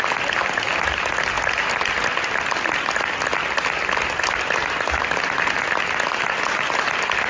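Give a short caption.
A theatre audience applauding steadily, with many hands clapping at once in a dense, unbroken patter.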